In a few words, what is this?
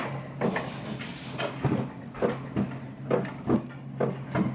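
coaster car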